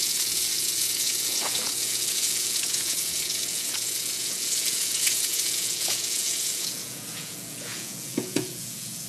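Ground beef sizzling steadily as it fries in a nonstick pan, with a few short scrapes of a spatula stirring it. The sizzle drops somewhat quieter near the end.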